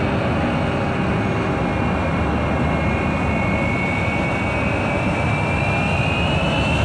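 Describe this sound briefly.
Airbus A320-232's twin IAE V2500 turbofan engines running at taxi power: a steady jet roar with a high turbine whine.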